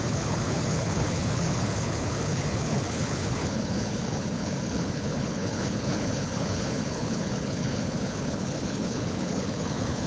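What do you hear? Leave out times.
Steady rush of whitewater pouring over a concrete weir and crashing into the pool below.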